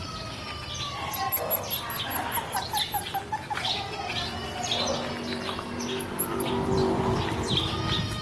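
Chow Chow puppies whining: many short, high-pitched chirps from several pups at once, with a few longer whines, one falling slowly at the start.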